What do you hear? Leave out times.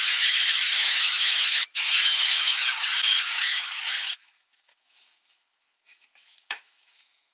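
Foam polishing pad on a rotary tool buffing the flat of a steel knife blade.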